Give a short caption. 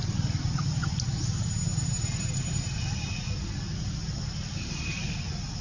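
Steady outdoor ambience: a continuous low rumble, with a thin unbroken high tone above it and a few faint ticks.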